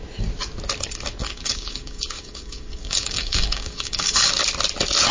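A foil trading-card pack being torn open and crinkled in the hands, with soft crackles at first and denser, louder crackling from about three seconds in.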